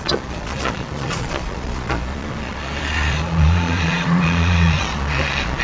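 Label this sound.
bird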